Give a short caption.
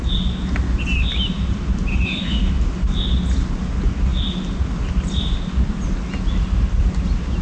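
Spring forest birdsong.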